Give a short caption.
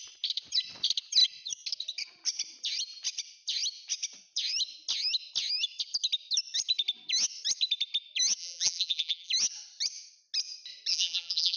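Long-tailed shrike (cendet) singing a fast, nonstop stream of short harsh chattering notes and trills.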